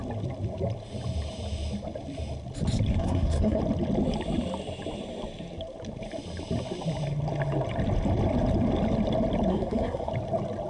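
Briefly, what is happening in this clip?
Underwater sound of a scuba diver breathing through a regulator.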